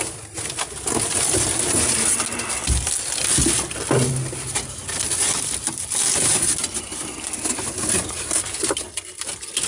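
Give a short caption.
Fiberboard headliner panel with its fabric covering being torn and pulled down inside a truck cab: irregular tearing, crinkling and scraping, with a few knocks.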